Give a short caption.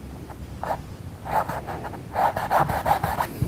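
Paintbrush strokes on canvas: short, scratchy brushes of bristle against the painted surface, a few spaced out.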